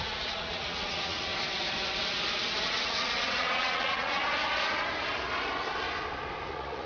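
Radio-controlled model jet trainer flying past overhead: a steady engine whine with many overtones whose pitch slides as it goes by. It swells to its loudest about three and a half seconds in, then eases off.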